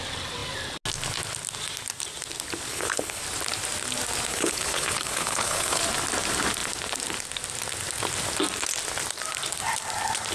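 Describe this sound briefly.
Frogs deep-frying in a wok of hot oil: a steady sizzle.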